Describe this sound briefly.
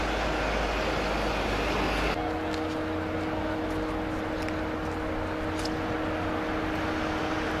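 City street traffic dominated by buses. A bus engine runs with a steady drone.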